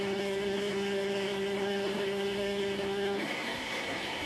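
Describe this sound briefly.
Countertop blender motor running, blending fruit into juice. A loud, steady whirr whose hum steps up and down in pitch several times.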